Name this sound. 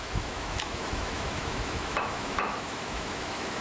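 hammer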